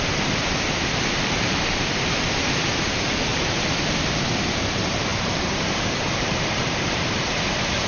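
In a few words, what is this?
ocean waves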